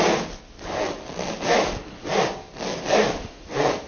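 Pair of smovey swing rings being swung back and forth, the steel balls inside rushing round the spiral-grooved hoses with each swing: a rhythmic swish repeating roughly every three quarters of a second.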